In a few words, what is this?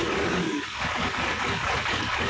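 tractor engine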